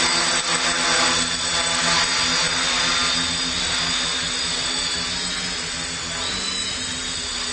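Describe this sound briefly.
Steady machine hum with a high, even whine, as from a running motor.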